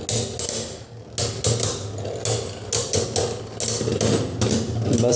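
Two Beyblade Burst spinning tops clashing in a plastic bowl stadium: a string of sharp plastic-and-metal clicks and knocks at irregular intervals over a low spinning hum.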